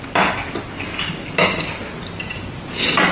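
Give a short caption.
Metal cutlery clinking and scraping on ceramic plates of beans and fried plantain.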